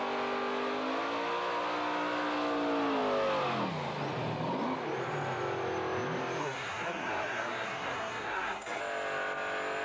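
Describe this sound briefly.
Street-racing cars revving hard and accelerating away, the engine pitch climbing and falling several times.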